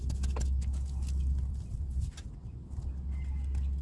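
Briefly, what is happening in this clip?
Small hand spade digging and scraping in dry, weedy soil.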